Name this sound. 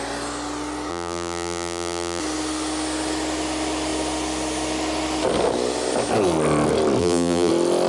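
garden shredder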